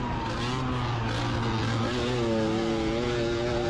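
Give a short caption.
Tuned Balkan 50 two-stroke moped engine running hard at high revs.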